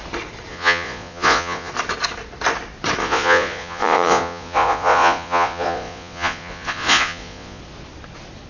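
Unboxing packaging being handled: a run of rustling crinkles and sharp little clicks, loudest about halfway through, ending a couple of seconds before the end.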